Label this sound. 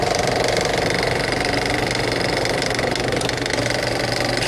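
motor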